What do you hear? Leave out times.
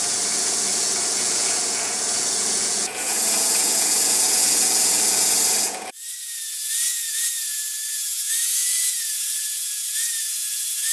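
Several workshop tools in turn.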